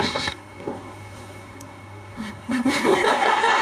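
After a short lull, laughter breaks out about two and a half seconds in: a quick run of rising pulses that keeps going.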